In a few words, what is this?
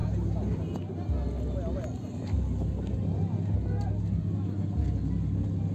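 car engine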